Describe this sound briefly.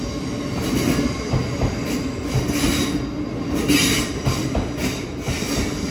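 Two coupled GWR Class 800 trainsets pulling out and passing close by: a steady rumble of wheels on rail.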